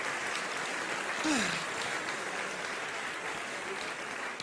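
Studio audience applauding, with one short falling whoop from the crowd about one and a half seconds in; the clapping slowly dies down toward the end.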